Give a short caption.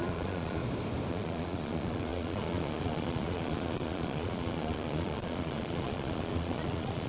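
Roar of a large waterfall.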